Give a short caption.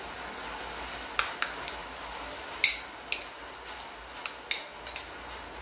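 Metal spoon stirring and mashing grated carrot in a glass bowl, clinking and scraping against the glass in irregular taps, a few of them sharper.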